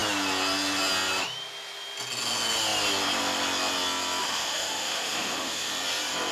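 Cheap cordless angle grinder with a thick grinding disc grinding flat steel under heavy hand pressure. The motor whine sags in pitch as it bogs under the load, eases briefly about one and a half seconds in, then sags again, over the steady hiss of the disc on the metal. It is taking the weight without stalling.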